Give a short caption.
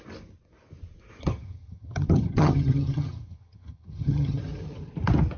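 Wooden drawers and cupboard doors in a camper being opened and shut: long sliding scrapes.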